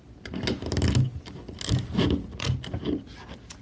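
LEGO plastic bricks and plates being handled on a tabletop: a series of small, irregular clicks and rubs.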